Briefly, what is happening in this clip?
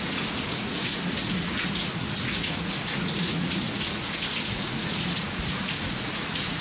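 Steady rain falling, with many close drops ticking on hard surfaces.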